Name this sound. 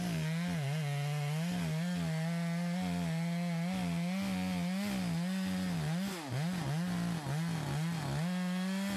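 chainsaw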